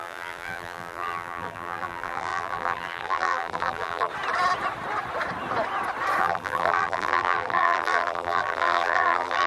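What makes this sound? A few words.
goose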